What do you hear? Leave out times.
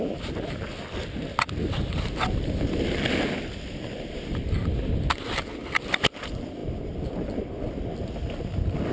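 Wind rushing over a body-mounted camera's microphone while a snowboard scrapes and carves over packed snow.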